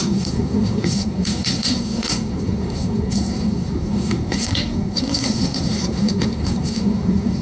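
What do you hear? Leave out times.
Thin plastic protective film being peeled off an AirPods Pro charging case.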